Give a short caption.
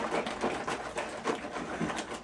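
Plastic shaker cup of smoothie mix being shaken by hand.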